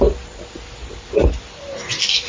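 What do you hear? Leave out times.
Light handling sounds as a thin brass photo-etch strip and a small plastic strip are picked up and laid on the work surface: a few soft taps and clicks.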